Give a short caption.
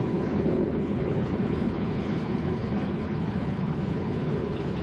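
Jet warplanes flying high overhead: a steady, unbroken low rumble.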